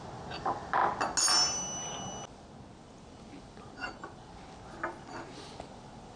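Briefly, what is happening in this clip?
Metal clinks and clicks of a wrench on a CNC router's spindle collet nut as a 12 mm HSS end mill is fitted, scattered through, a few of them sharp and loud.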